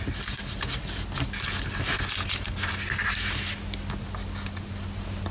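Sheet of origami paper rustling and crackling as hands fold it and press the creases flat: a quick string of soft crackles that thins out after about four seconds.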